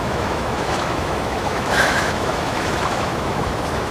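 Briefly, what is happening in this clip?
Small waves lapping on a pebble shore over a steady hiss of outdoor ambience.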